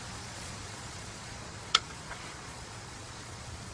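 A single short, sharp crack about two seconds in, followed by a faint tick: a shot from a scoped .22 rifle aimed at a target, over a low steady hiss.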